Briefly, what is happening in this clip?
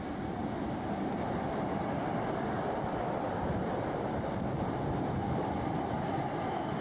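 Class 153 diesel multiple unit moving along the platform close by.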